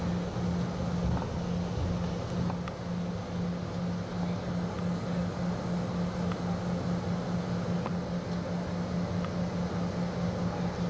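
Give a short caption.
Cabin noise of an Embraer Legacy 600 business jet taxiing: a steady drone with a strong low hum from its idling turbofan engines.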